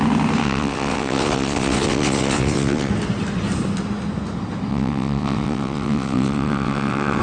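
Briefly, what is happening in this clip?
Heavy diesel trucks running on the road.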